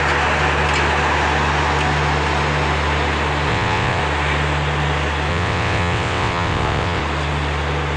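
Passenger train pulling away along the track: a steady low hum with rolling noise that slowly fades as it recedes.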